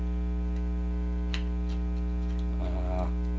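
Steady electrical hum with a stack of even overtones, with one light click about halfway through and a short spoken 'ooh' near the end.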